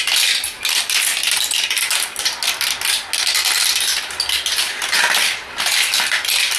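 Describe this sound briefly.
Glass marbles rolling and clattering down a tall plastic marble-run tower.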